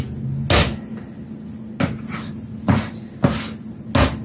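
Soft, sticky dough being lifted and slapped down onto a wooden cutting board while it is kneaded by hand: about five dull slaps, the loudest under a second in.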